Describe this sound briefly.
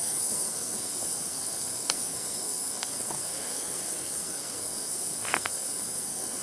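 Chorus of tropical forest insects.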